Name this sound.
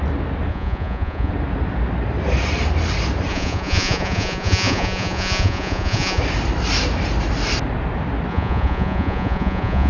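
ice scraper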